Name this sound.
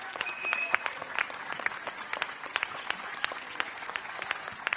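applause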